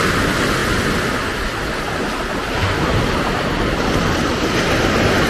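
Ocean surf washing steadily onto the beach.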